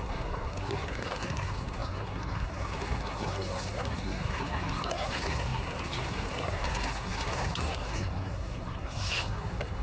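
River water running steadily past a wading angler, with three brief splashes in the last few seconds.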